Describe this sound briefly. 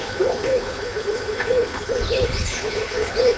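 Wildlife calling at dusk.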